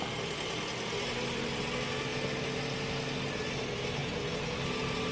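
JCB backhoe loader's diesel engine idling steadily, heard from the operator's cab.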